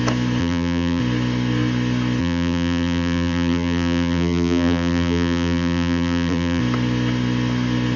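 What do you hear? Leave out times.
Steady mechanical hum of a motor or engine running.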